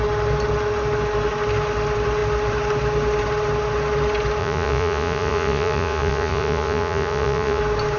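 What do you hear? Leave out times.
Metal lathe running steadily while a finishing tool takes a cut on bar stock held in the chuck: an even motor and gear whine over a low rumble.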